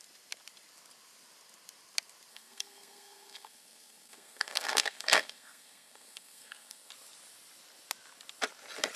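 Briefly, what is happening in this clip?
Plastic food packaging crinkling and tearing as it is cut open with a knife, over the crackle of a campfire.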